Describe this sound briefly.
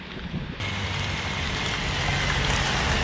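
Jeep Wrangler driving by on a road, its engine and tyres heard with wind buffeting the microphone.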